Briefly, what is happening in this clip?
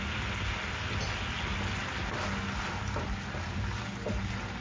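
Diced chicken and chopped garlic sizzling in a nonstick frying pan, a steady hiss, with a wooden spatula stirring and knocking against the pan now and then.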